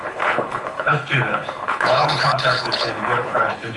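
Indistinct talk, with a single sharp knock about half a second in.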